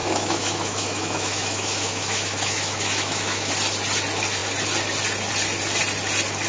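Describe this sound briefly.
Water pouring in a steady stream from a 25-litre plastic jerrycan into a plastic bucket, splashing as the bucket fills.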